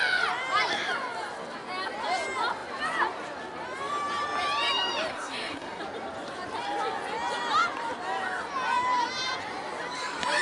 Cour, collège de Saint-Estève, Pyrénées-Orientales, France - Récréation, ambiance 1
Preneuse de son : Justine